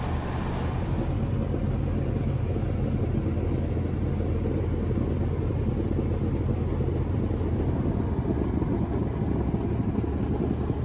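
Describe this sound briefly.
Steady low rumble of engine and tyre noise heard inside a car cabin while driving along a road.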